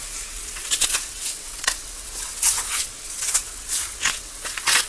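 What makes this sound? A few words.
spice grinder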